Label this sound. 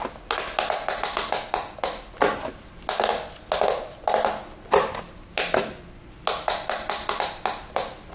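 pop-it toy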